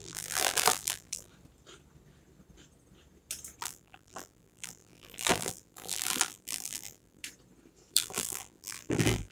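Paper takeout bag crinkling and rustling in several short bouts as it is grabbed and handled, with a low thump near the end.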